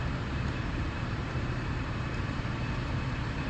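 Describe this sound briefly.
Fire engine's diesel engine running with a steady low rumble.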